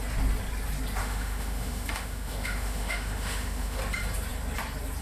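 Kitchen clatter: dishes and utensils clinking about eight times, a few ringing briefly, over a steady low hum.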